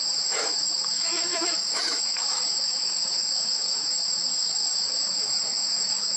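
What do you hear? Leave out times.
Dense, steady high-pitched drone of a forest insect chorus.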